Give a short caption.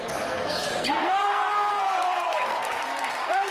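A basketball being dribbled and bounced on a wooden gym floor during live play, with repeated knocks, shoes squeaking and voices calling across the hall.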